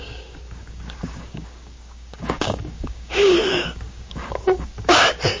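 A young person's voice making short breathy sniffs and a brief wavering whimper, mimicking crying.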